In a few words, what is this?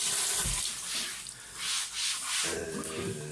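water tap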